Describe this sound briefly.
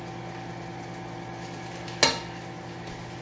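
Cooking utensils clinking and knocking against pots and dishes a handful of times.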